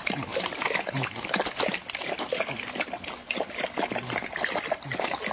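Dog lapping liquid from a stainless steel bowl: fast, wet, continuous lapping with a steady rhythm.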